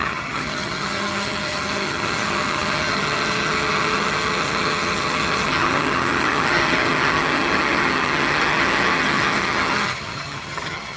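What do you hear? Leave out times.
A pack of motocross dirt bikes racing, heard from a rider's on-board camera.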